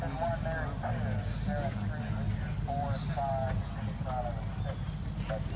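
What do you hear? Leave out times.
Hoofbeats of a horse cantering on sand arena footing, muffled under a steady low rumble.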